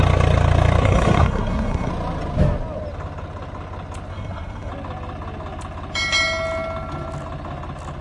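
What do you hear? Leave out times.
Tractor diesel engine idling.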